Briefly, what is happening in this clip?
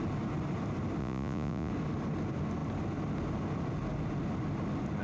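Jet airliner cabin noise on final approach: the engines and rushing air make a steady, loud low rush, with a faint steady whine above it.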